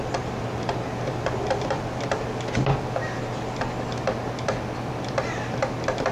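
Light, irregular clicks of a stylus tapping and writing on a tablet screen, with one sharper click about two and a half seconds in, over a faint steady low electrical hum.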